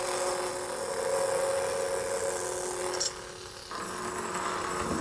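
Lightsaber soundboard's idle hum played through an unhoused 24 mm bass speaker: a steady hum with a hiss. About three seconds in it clicks and drops out for about half a second, then comes back.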